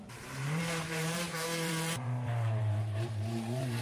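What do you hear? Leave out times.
Rally car engine revving hard, its pitch climbing and dropping several times as it changes gear.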